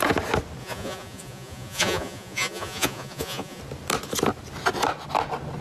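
Hard plastic clicks and knocks from a white plastic CD player being handled and fitted to its stand: a string of irregular sharp taps, the loudest a little past the middle.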